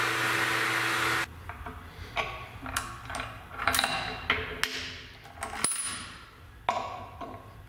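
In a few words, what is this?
shop vacuum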